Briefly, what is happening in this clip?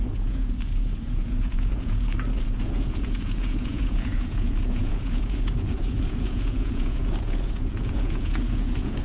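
Bicycle tyres rolling over a gravel trail: a steady crunching crackle of small stones, with a low wind rumble on the microphone.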